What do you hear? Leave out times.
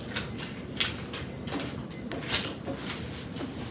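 Papers and small objects handled on a desk.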